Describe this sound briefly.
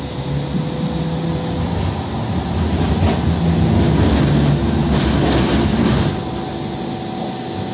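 Hong Kong Light Rail Phase I car running, heard from inside the carriage: a steady drone and rumble of the car and its wheels on the rails.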